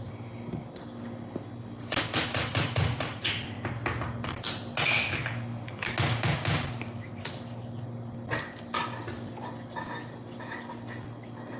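Plastic play-dough toy tools clicking, tapping and clattering against a hard stone countertop as they are handled. A quick run of clicks comes about two seconds in, a sharper snap near five seconds, and another cluster just after six seconds. Lighter scattered taps follow.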